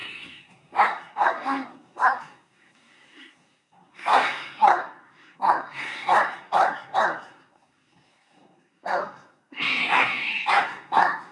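Dogs barking repeatedly in several quick volleys, with a couple of longer drawn-out barks among them.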